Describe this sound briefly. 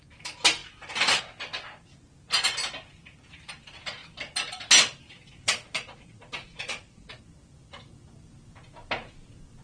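Plates and cutlery clinking and knocking in an irregular string of sharp clatters as a table is set for a meal.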